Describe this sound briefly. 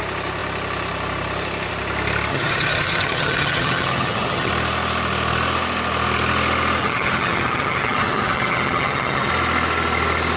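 Swaraj 744 FE tractor's three-cylinder diesel engine running steadily under load as it pulls a rotavator through flooded paddy mud.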